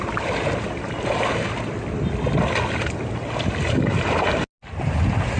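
A person wading through knee-deep water, legs splashing and sloshing with each step, over steady wind on the microphone. The sound drops out for a moment just past halfway.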